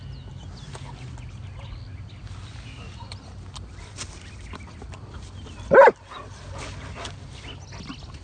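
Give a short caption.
A dog barking.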